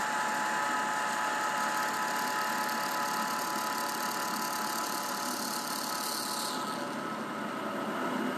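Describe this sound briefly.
Vertical milling machine cutting a lengthwise slot into a shaft with an end mill: steady motor and spindle running with a whine and cutting noise.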